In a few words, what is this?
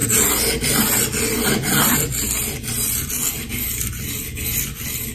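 knife sharpening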